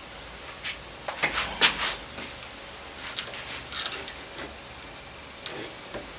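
A cloth wiping marker off a whiteboard: irregular short rubbing strokes, bunched about one and a half and three and a half seconds in, with a few single ones near the end.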